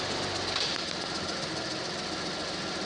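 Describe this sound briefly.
A 2008 Ford Edge's 3.5-litre V6 running steadily at idle.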